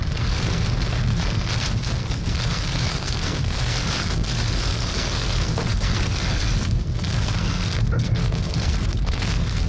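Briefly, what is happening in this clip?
Heavy rain pelting a car's windshield and roof inside the cabin, over the steady low rumble of the car driving.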